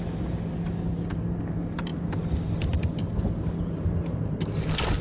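Steady low hum of the fishing boat's motor, with scattered light clicks and a louder rush of noise near the end.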